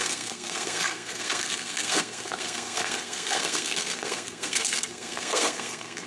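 Bubble wrap crinkling and rustling as it is pulled off a small box, with many sharp crackles, the loudest about two seconds in and near the end.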